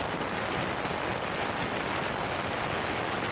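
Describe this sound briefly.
DJI Phantom 3 4K quadcopter in flight, heard from a camera strapped right under it: a steady rush of propeller wash over the microphone with a faint high motor whine.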